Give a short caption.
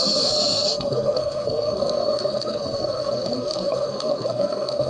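Scuba regulator breathing heard underwater.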